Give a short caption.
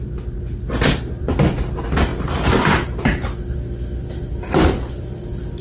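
Cardboard retail box being handled: a few light knocks and rustles.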